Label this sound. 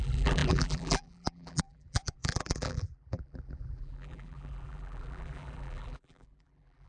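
motorcycle crash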